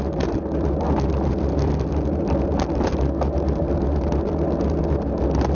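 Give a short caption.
Steady rumbling riding noise: wind buffeting the microphone, with tyres crackling over a loose gravel dirt track.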